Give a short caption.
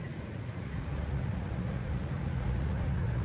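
Vintage tractors driving past on a road, their engines running.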